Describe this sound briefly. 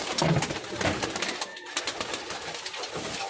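Domestic pigeons cooing repeatedly, with wavering coos that come and go. Mixed in are sharp knocks and flaps of birds moving and taking off in the wire cage.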